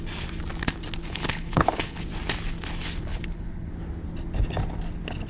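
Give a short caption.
Pressed blocks of gym chalk mixed with baby powder, cornstarch and baking soda being squeezed and crumbled by hand: dense crackling crunches and powdery scraping.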